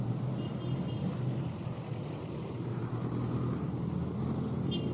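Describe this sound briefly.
Road traffic passing close by.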